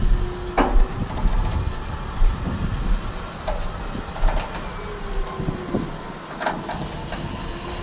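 Wind buffeting the microphone, with scattered metal clanks, knocks and a brief creak about half a second in, as a dead backhoe is dragged up onto a flatbed trailer, its bucket dragging. A faint steady hum runs underneath.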